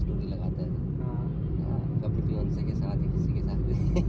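Steady low rumble of engine and tyre noise inside a moving car's cabin, with some soft talk over it.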